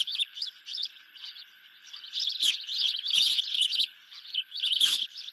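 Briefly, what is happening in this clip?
Ospreys calling on the nest: rapid, repeated high-pitched chirps in near-continuous runs with short lulls. A faint steady tone hums underneath.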